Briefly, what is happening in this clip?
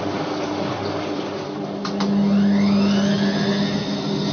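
Front-loading washing machine in its spin cycle, running with a steady hum.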